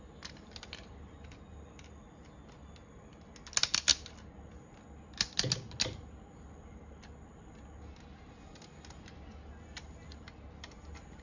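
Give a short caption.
Hard plastic parts of a DX King-Ohger combining robot toy clicking and snapping as they are folded and pegged together by hand.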